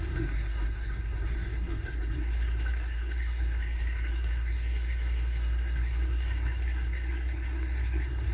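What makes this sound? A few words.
truck engine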